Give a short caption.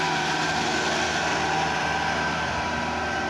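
Case 100 hp tractor's diesel engine running steadily under load as it pulls a 22-disc harrow through the soil. The sound slowly fades as the tractor moves away.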